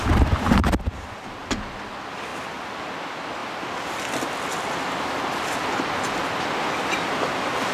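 Wind buffeting the microphone for about the first second, then a steady rushing of wind that slowly builds.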